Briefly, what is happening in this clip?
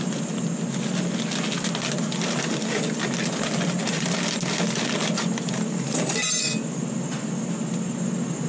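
Clear plastic packaging of a new brake pad kit crinkling and rustling as it is handled, with small clicks of the pads and metal shims inside.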